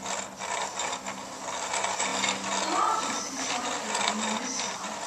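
Hand-cranked wooden automaton: a spiral of wooden cams on the turning shaft lifts and drops a row of wooden slats, giving a steady stream of wooden clicks and clatter.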